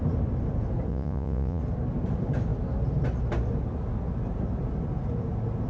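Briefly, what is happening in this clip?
Tram rolling along a forest track with a steady low rumble of wheels on rails.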